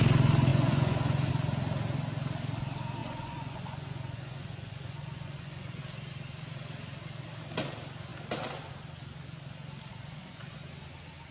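A motor vehicle's engine passing close by, loudest at first and then fading away over several seconds into a steady background hum, with two short sharp knocks near the end.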